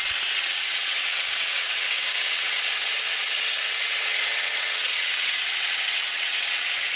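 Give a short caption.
Electric shearing handpiece running steadily as its cutter and comb move through a cashmere goat's fleece: a constant high buzzing hiss with a faint steady whine.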